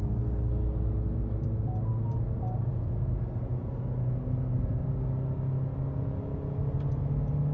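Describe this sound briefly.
Steady road and engine rumble inside a car driving on a highway.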